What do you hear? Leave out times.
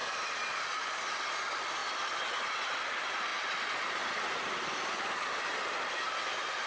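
Container freight train rolling past at speed behind an electric locomotive.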